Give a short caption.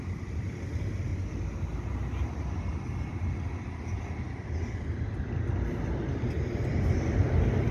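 City buses driving past close by, their engines and tyres swelling and fading.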